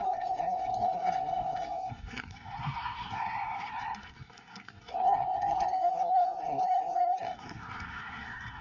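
A high voice calling out in long, held notes: two drawn-out calls a few seconds apart, each followed by a shorter call with a slightly falling pitch.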